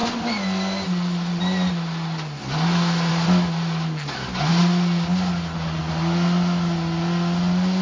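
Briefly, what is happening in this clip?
Racing car's engine heard from inside the cabin under hard driving, the revs climbing and dropping repeatedly through corners and gear changes, with tyre and loose-surface noise and scattered small knocks under it.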